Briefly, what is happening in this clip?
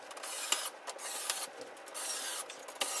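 Hand assembly of a metal-and-wood ladder bookshelf: metal frame rails, cross brace and screws rubbing and scraping.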